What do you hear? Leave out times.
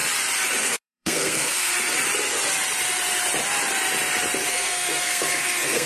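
Electric hand mixer running at speed, its twin beaters whisking eggs and sugar to a foam in a stainless steel bowl: a steady motor whine that wavers in pitch as the mixer is moved.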